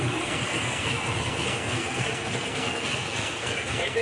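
A steady low mechanical rumble, like a running engine, under a constant haze of noise with no distinct events.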